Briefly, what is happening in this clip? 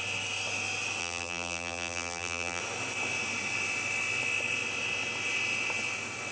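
Stainless-steel colloid mill running steadily while grinding soaked tiger nuts into milk, the slurry recirculating from the return pipe back into the hopper.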